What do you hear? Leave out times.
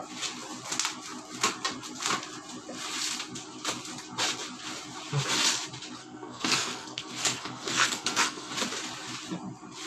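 Bubble wrap and plastic packaging crinkling and rustling in irregular crackles as a parcel is cut open with scissors and the wrap is pulled away.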